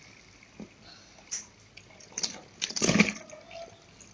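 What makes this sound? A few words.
liquid pouring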